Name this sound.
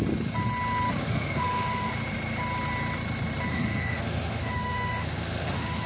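forklift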